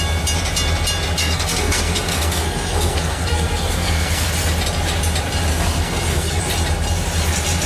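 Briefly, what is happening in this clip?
Freight train of tank cars and boxcars rolling past at steady speed: a continuous low rumble with steel wheels clicking over the rail joints.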